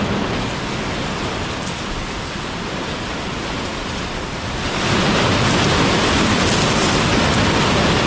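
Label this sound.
rain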